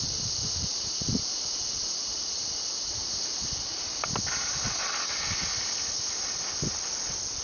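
Steady high-pitched outdoor hiss, with a few faint taps about one and a half, four and a half and six and a half seconds in.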